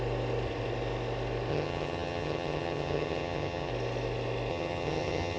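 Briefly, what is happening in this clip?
Small wood lathe running steadily at constant speed, its motor humming as it spins a pen blank on a mandrel during finishing.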